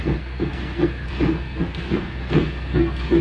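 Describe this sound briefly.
Flagg Coal #75, an 0-4-0 tank steam locomotive, working a passenger train with a steady beat of exhaust chuffs.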